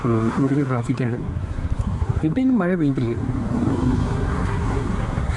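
Royal Enfield Meteor 350's single-cylinder engine running steadily as the bike is ridden, a low even exhaust beat throughout. A man's voice talks over it twice, briefly.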